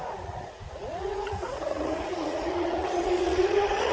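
Motor of a Deltaforce 35 RC speedboat running on the water. Its whine dips and comes back up about one and a half seconds in, then rises steadily as the boat gathers speed.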